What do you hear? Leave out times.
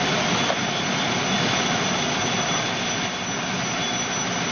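Fire engine's diesel engine running steadily while driving its pump to supply a hose line, with a faint high whine over it.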